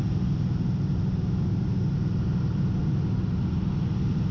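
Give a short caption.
Cessna T210 Turbo Centurion's turbocharged six-cylinder Continental engine and propeller droning steadily in cruise flight, heard inside the cabin.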